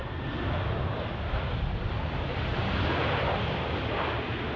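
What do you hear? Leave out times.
Jet airliner engines rumbling steadily as the plane comes in to land, with strong wind buffeting the microphone.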